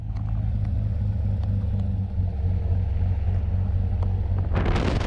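Single-engine light aircraft's piston engine and propeller running on the ground, a steady drone heard through the open jump door. About five seconds in a loud rushing noise joins it.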